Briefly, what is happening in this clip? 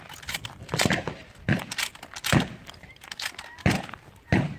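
Competition gunfire.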